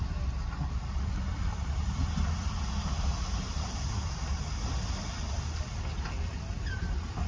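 Heavy diesel dump truck engines running, a steady low rumble as a tipped truck bed unloads soil.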